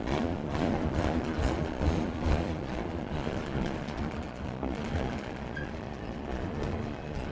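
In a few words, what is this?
freight train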